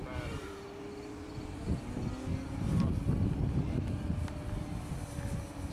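Model airplane's motor and propeller running in flight: a steady drone that drops in pitch near the start, with a low rumble under it midway.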